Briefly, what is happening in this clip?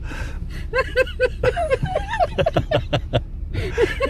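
A woman laughing hard in three bouts of quick, breathy, rhythmic laughs.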